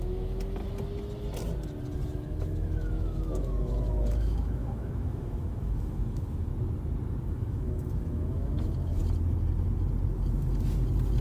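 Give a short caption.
Steady low road and engine rumble inside a moving car's cabin.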